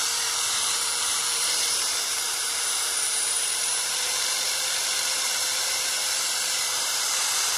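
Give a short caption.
A workshop tool running with a loud, steady hiss.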